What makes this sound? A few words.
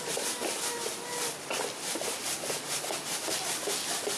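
monkey movement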